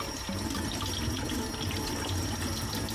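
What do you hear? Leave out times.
Kitchen tap running into a stainless steel sink, with scattered small clicks and scrapes of a paring knife and banana peel being worked under the water.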